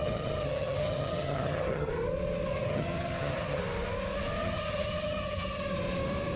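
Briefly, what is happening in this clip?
Brushless motors and propellers of a 6S FPV quadcopter whining steadily in flight.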